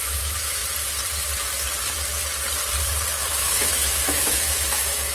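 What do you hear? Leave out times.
Marinated mutton and onions hitting hot mustard oil in a pressure cooker.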